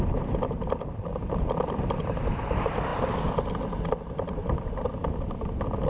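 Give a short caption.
Wind rushing over an action camera's microphone while riding a bicycle along a road.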